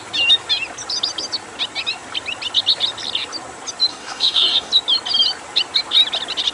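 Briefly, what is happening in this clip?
Red siskin singing: rapid twittering phrases and fast trills in quick, nearly unbroken bursts, over a steady background rush of flowing water.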